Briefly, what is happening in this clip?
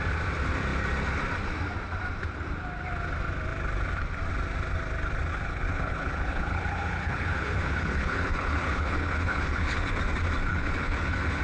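Go-kart engine running at speed around the track, its pitch rising and falling as the kart accelerates and slows for corners, over a heavy low rumble.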